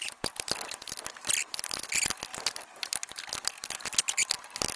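Irregular sharp clicks and scraping, rustling noises of hands and tools being handled at close range.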